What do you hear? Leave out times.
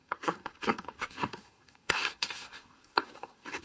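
Knife carving a wooden spoon blank by hand: quick, irregular runs of short scraping cuts as thin shavings come off the wood, broken by a few brief pauses.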